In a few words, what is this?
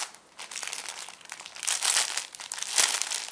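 plastic bag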